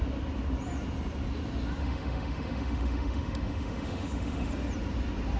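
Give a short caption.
Engine of an overhead-line maintenance rail vehicle running as it rolls slowly toward the station, a steady low rumble.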